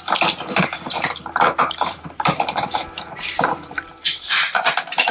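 Irregular clicking and crackling of Romex electrical cable being handled at an outlet box as its three wires are pulled apart and their insulation is cut.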